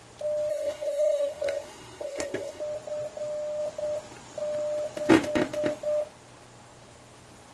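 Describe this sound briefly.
Elecraft K3's CW sidetone, a steady tone of about 600 Hz, keying Morse code sent from a memory.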